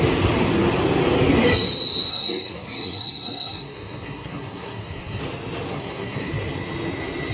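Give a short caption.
Freight train container wagons rolling past at speed, with a steady rumble of wheels on rail.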